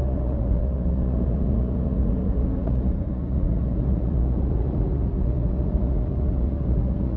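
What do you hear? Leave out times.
Turbocharged 2.0-litre four-cylinder engines of a VW Golf 8 R and a Honda Civic Type R at full-throttle acceleration from a standstill, heard from inside the cabin. The engine note rises through each gear and drops back at every upshift.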